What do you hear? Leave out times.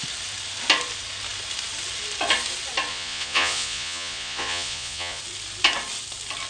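Hot dogs, buns and onions sizzling on the flat top of a Cuisinart 360 griddle.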